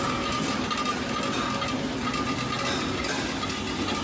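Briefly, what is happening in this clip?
Small screw-type oil expeller running steadily under load, its electric motor and belt-driven pressing screw making a constant hum.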